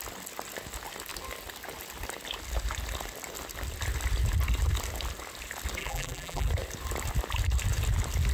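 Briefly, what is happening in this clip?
Steady rain falling, a faint pattering hiss of many small drops.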